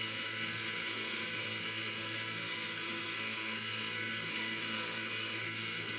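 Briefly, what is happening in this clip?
Five-axis CNC machining centre milling a metal block with an end mill, the spindle and axis drives running steadily: a constant high whine over an even hiss.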